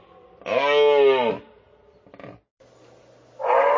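Moose calling: drawn-out calls that rise and fall in pitch, each about a second long. One trails off at the very start, one comes about half a second in, and another begins near the end.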